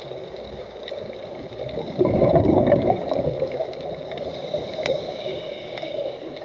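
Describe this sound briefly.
Scuba regulators' exhaled bubbles heard underwater.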